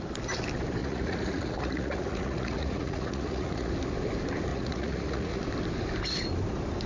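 Steady low outdoor rumble of wind on the microphone by open water, with a few faint clicks early on and a short hiss about six seconds in.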